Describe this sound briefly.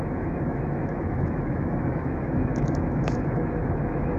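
Steady driving noise of a car heard from inside its cabin: an even rumble of engine and tyres on the road while the car is under way.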